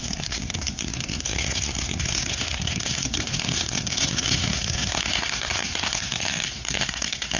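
Consumer firework crackling: a steady hiss full of rapid small pops, the pops thickening over the last few seconds.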